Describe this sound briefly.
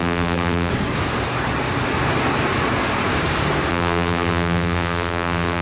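Heavy diesel railway machinery running steadily: a loud, even engine rumble with a steady low hum.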